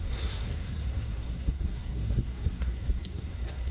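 Low, steady rumble of room noise. About half a second in there is a short breath through the nose as a man brings his hands to his face, and a few faint ticks come near the end.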